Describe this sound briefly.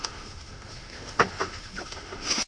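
Stand-up paddleboard and paddle breaking through thin skim ice: repeated sharp cracks and crunches as the ice sheet splits, with broken pieces clinking and water sloshing against the board.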